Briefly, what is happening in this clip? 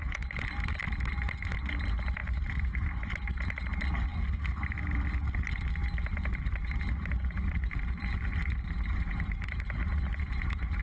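Mountain bike rolling over a gravel dirt trail, heard through an action camera's microphone as a loud, steady rumble with wind buffeting. Frequent small knocks and rattles come from the bumps.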